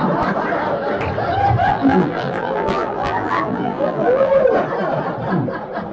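Audience laughing at a stand-up punchline: many overlapping laughs and chuckles from a small crowd in a comedy club room.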